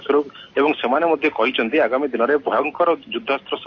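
Continuous speech heard over a telephone line, with a narrow, thin phone sound.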